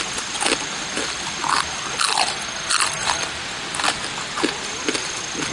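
Crunching bites and chewing of a thin sheet of crispy, oil-soaked rice crust (guoba): irregular sharp crunches about every half second.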